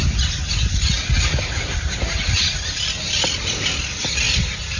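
Wind buffeting the microphone outdoors: a gusty low rumble that rises and falls, strongest near the start and easing off in the middle.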